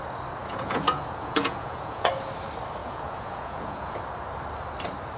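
A few sharp metallic clicks and knocks, irregularly spaced, over a steady background noise, from the bandsaw sawmill's head being raised to its top height.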